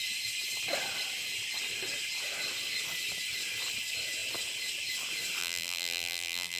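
Cicadas in the surrounding forest droning in a steady, high-pitched chorus, with faint footsteps on the trail beneath it.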